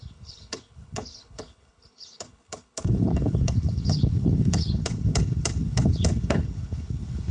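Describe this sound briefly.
A hammer tapping small nails into the wooden frames of a beehive swarm trap.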